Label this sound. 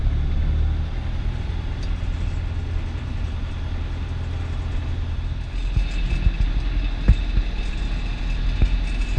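boat engine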